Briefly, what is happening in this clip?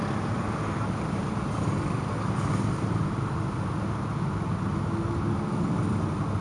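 Steady road traffic noise, a continuous low rumble of vehicles.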